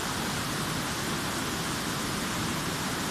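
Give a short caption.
Waterfall water rushing over rock: a steady, unbroken hiss without gaps or changes.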